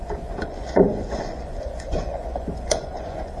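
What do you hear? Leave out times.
Workbench handling noise: a sheet of paper gasket material rubbing and sliding on a wooden bench, with scattered sharp knocks of tools or parts being set down, four of them louder.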